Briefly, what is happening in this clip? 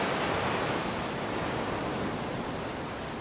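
Ocean surf breaking and washing up a sand beach.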